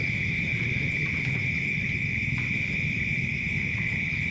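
Steady high-pitched drone of night insects, with a low rumble underneath.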